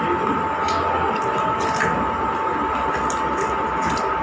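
Scattered faint clicks and crinkles as crunchy snack pieces and a foil chip packet are handled by mouth on a tiled floor, over a steady high hum.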